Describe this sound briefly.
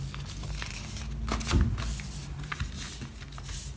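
A sheet of paper rustling and crinkling as a paper airplane is folded in half by hand and the crease pressed flat against a table. There are many short rustles.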